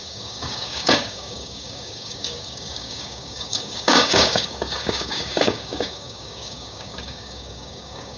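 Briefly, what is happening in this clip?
A wooden spatula scooping sticky rice cake out of a wok into a plastic container: irregular knocks and scrapes against the pan and the container.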